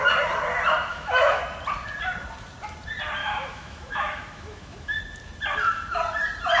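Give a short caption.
A pack of beagles baying in many overlapping voices.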